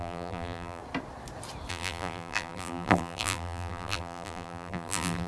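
Light wooden knocks and clicks, scattered and irregular, as the parts of a white-painted solid mahogany garden bench are handled and fitted together. The loudest knock comes about three seconds in.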